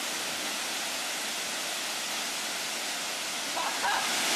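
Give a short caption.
Steady roar of a waterfall pouring into its pool.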